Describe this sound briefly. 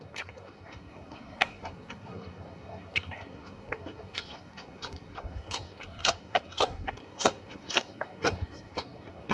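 Close-up eating sounds: many crisp clicks and crunches of chewing raw leafy greens and rice, irregular throughout, with a few louder snaps.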